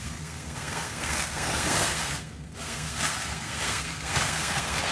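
Thin plastic garbage bag rustling and crinkling as hands unwrap a mailed package, with a brief pause about two and a half seconds in.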